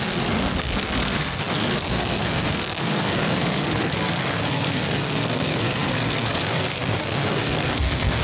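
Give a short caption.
Starship SN8's three Raptor rocket engines firing during ascent: a steady, rough rumble of rocket exhaust.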